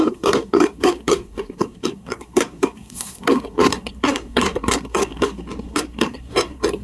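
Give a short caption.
Close-miked crunching and chewing as a person bites through dry blocks of pressed white edible chalk. Runs of rapid, sharp crunches come with short pauses between bites.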